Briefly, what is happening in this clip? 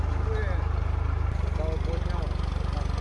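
Small motor vehicle's engine running steadily with a low drone.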